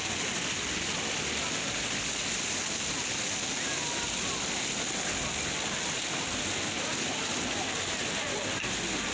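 Ground-level fountain jets splashing steadily onto wet stone paving, with faint voices of people around. A short sharp sound stands out about eight and a half seconds in.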